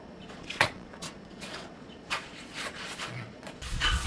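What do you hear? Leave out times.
Footsteps and shoes scuffing and scraping on gritty concrete and loose gravel, with a few sharper knocks.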